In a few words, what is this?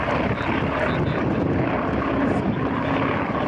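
propeller aircraft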